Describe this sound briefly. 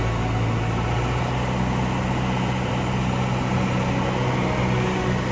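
A light aircraft's piston engine and propeller droning steadily, heard inside the cabin.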